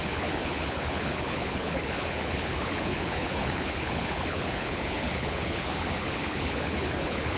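Steady rushing wash of splashing water from several swimmers swimming butterfly down the pool.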